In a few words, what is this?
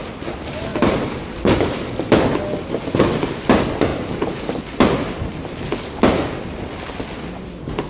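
fireworks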